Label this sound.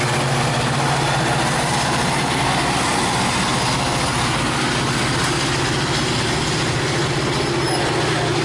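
passenger train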